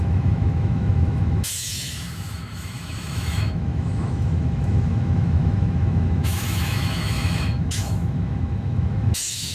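Pressurised oxygen hissing from an Airbus A320 flight-crew quick-donning oxygen mask as it is put on and breathed through. It comes in bursts: a two-second hiss about two seconds in, then shorter ones near the end, over a steady low rumble.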